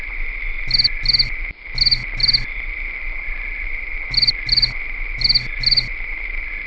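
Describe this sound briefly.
Crickets.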